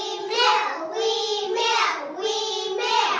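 Young children singing a short line of held notes, in several phrases.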